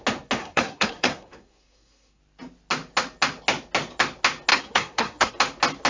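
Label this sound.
hammer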